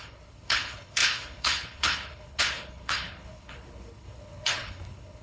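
Kitchen knife slicing a banana on a white plastic cutting board, the blade knocking sharply on the board with each cut: about eight knocks at uneven gaps of around half a second.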